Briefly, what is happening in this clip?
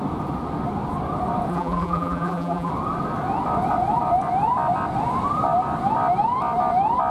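Russian police car sirens sounding over city traffic. First comes a fast yelp.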